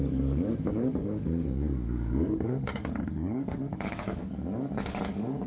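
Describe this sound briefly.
Drift car's engine revving in short blips, its pitch rising and falling.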